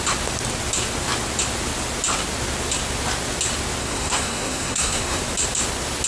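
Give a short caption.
Irregular short, sharp clicks over a quiet room with a low hum.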